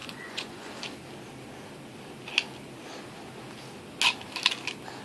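Light, scattered clicks of plastic beads on a baby's wire bead toy as it is handled, with a quick cluster of clicks about four to five seconds in.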